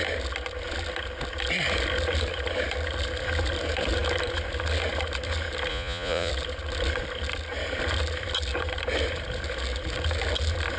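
Mountain bike rolling over bare granite rock, picked up by a handlebar-mounted camera: a steady low rumble of vibration with scattered clicks and rattles from the bike.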